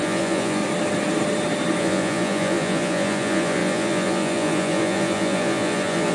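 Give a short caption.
A machine motor runs steadily and loudly, a constant hiss with a steady whine in it that does not change.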